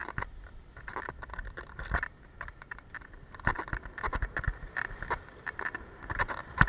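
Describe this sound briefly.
Skis running down a packed snow piste.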